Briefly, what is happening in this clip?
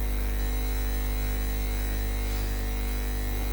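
Steady electrical mains hum from the microphone and amplification system, at a low, even level.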